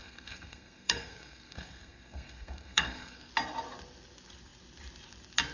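Metal spoon stirring oats, apple and almond milk in a nonstick saucepan, clinking sharply against the pan about five times, over a faint sizzle as the mixture starts to boil.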